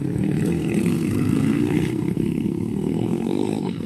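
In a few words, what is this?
dirt bike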